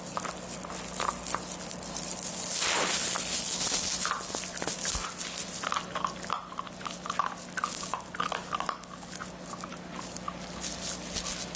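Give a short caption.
Golden retriever puppy chewing and gnawing a treat close up: a run of small clicking, wet chews.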